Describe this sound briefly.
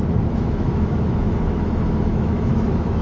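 Steady engine and tyre hum heard from inside a car's cabin while driving at an even speed.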